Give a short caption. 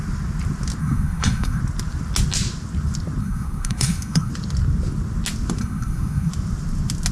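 Wood fire crackling.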